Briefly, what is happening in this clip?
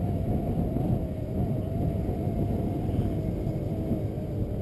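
Motor scooter riding along, its small engine running under heavy wind noise on the microphone.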